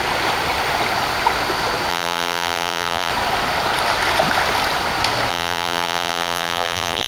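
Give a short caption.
Shallow stream running over a rocky riffle: a steady rushing of water.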